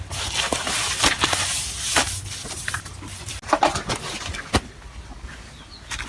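Hands scooping and handling a wet mud-and-straw mix into a woven basket: a run of scraping noise, then a few sharp knocks about three and a half and four and a half seconds in, quieter toward the end.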